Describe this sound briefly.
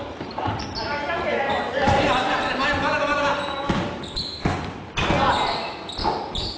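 Basketball bouncing on a wooden gym floor during a game, a scatter of sharp thuds, with players' voices calling out, all echoing in a large gymnasium.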